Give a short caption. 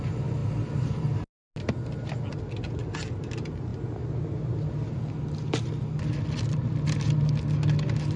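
Steady low hum of a convenience store's refrigerated cases.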